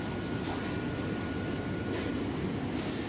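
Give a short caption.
GHD Hartmann Automat PP 30 pillow packaging (flow-wrap) machine running: a dense, steady mechanical rumble of belts and drives with a faint steady whine.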